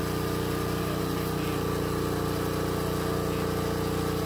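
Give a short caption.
The small gas engine of an Ariens 22-ton hydraulic log splitter runs steadily while ash rounds are split. Its note shifts now and then as the ram works through the wood.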